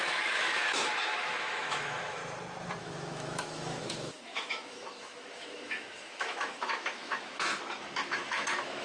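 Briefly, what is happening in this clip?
Wood lathe running down.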